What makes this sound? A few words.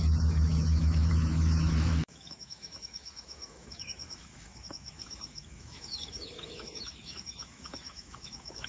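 birds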